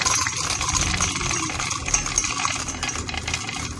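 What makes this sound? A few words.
pouring peanuts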